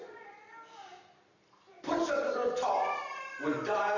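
A man preaching in an emphatic voice. His words trail off into a pause of about a second and a half, and he speaks again about two seconds in.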